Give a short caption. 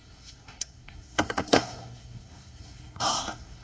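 A woman gasping and laughing under her breath.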